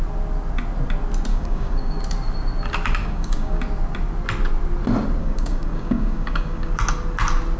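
Computer keyboard keystrokes, scattered and a few at a time, with one sharper key press about four and a half seconds in, over a faint low steady hum.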